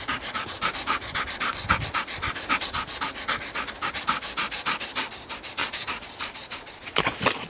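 Dog panting rapidly and steadily close up, about five quick breaths a second, with a couple of louder breaths about six and a half seconds in.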